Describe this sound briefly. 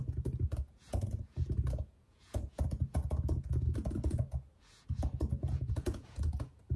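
Fast typing on a MacBook Air laptop keyboard.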